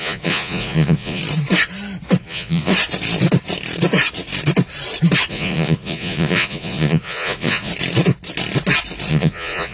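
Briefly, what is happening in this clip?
Solo human beatboxing: fast, dense percussive mouth hits, kick- and snare-like, layered over low bass tones.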